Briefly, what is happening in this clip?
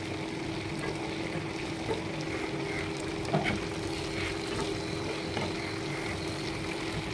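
Snakehead (viral) fish steaks shallow-frying in oil on a flat tawa: a steady sizzle, with a scatter of short taps and scrapes from a spatula as the pieces are moved and turned. A steady low hum runs underneath.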